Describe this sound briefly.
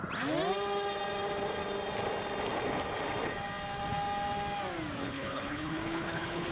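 Electric motor and propeller of a Bix3 RC plane, heard from on board.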